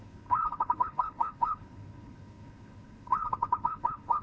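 Zebra dove (perkutut) cooing twice, each phrase a quick run of about eight short notes that spread out toward the end. A faint steady hum underlies it.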